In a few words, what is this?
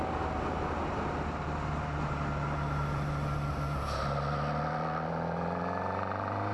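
race car engine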